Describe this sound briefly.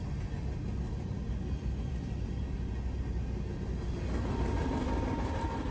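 Freight train rolling past, heard from a car driving alongside it, with a steady low rumble.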